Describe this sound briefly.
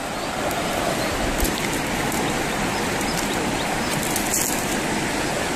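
Steady outdoor background hiss.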